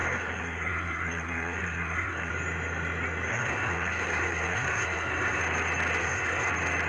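Borewell drilling rig's heavy engine running steadily: a loud low hum under a dense rushing noise.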